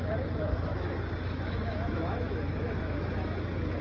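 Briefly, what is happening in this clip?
Many people talking in an open-air crowd over a steady low rumble.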